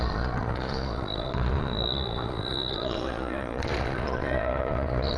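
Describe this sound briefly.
Volleyballs being hit and bouncing on a wooden gym floor.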